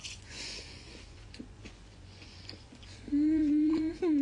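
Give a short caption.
Crunchy bites and chewing of fried chicken close to the microphone, a scatter of short crisp crunches.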